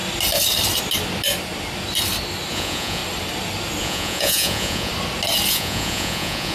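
Spoonfuls of ghee dropped into hot milk-and-sugar syrup in a nonstick pan: a spoon clicks and scrapes against the pan several times over a steady low simmer.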